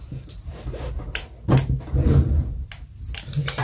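Tarot cards being handled and laid down on the table: a scatter of light clicks and taps, with a faint murmured voice in the middle.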